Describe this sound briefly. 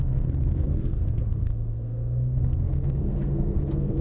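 2016 Toyota RAV4's 2.5-litre inline-four engine revving under load as the SUV climbs a loose gravel hill in reverse with the all-wheel-drive lock engaged.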